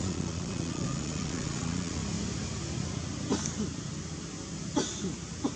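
Steady outdoor background rumble like distant traffic, with three short, sharp clicks about three and a half, four and a half and five and a half seconds in.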